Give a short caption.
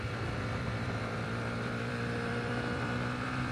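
Yamaha 150cc single-cylinder motorcycle engine running at a steady cruise, its note drifting gently up and down with road speed, with wind rushing over the camera microphone.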